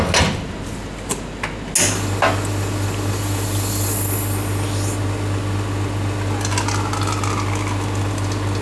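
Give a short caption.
Commercial espresso machine pulling a shot.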